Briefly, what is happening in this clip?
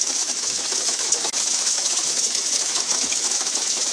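Steady hiss of water sprayed from the fishing boat's sprinkler pipes onto the sea, with splashing as tuna are hooked on poles and swung aboard.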